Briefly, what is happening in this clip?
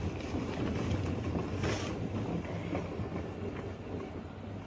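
Hard plastic wheels of a children's wagon rolling over gravel, a crunchy rattling rumble that fades as the wagon moves away.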